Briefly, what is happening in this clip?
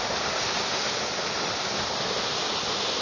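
Water discharging from a concrete arch dam's spillway and falling to the pool far below: a loud, steady rush with no break.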